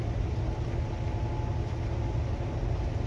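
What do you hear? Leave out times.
Steady road and engine noise heard from inside a moving vehicle.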